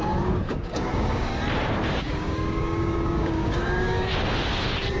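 Electric dirt bike under hard acceleration: the motor's whine climbs in pitch, breaking off and starting again lower a couple of times before rising slowly, with heavy wind rush on the microphone.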